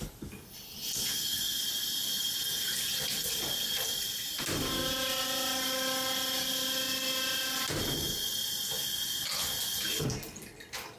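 Water running from a tap into a sink, starting about a second in and shutting off near the end. About halfway through, a hum comes in with a click and stops with another click about three seconds later.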